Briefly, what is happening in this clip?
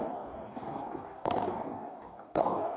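Padel rally.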